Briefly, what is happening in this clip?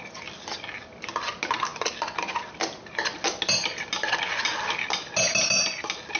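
Spoons stirring and scraping in mixing bowls as Cool Whip and key lime yogurt are mixed and gelatin is stirred to dissolve, with a steady patter of utensil-on-bowl clicks.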